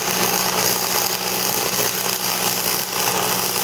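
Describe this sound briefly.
AC stick welding arc from a Lincoln Electric buzzbox welder running a 1/8-inch 6011 rod at 115 amps.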